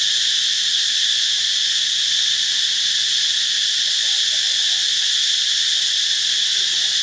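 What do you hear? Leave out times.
Steady, high-pitched drone of an insect chorus, even and unbroken throughout.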